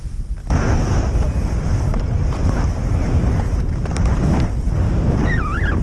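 Wind buffeting an action camera's microphone during a fast ski descent, with the hiss of skis running through deep powder snow. The rush drops briefly at the start and comes back loud under half a second in. A short wavering high tone sounds about five and a half seconds in.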